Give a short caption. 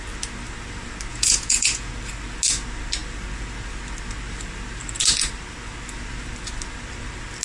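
Boiled crab leg shells snapped and cracked apart by hand.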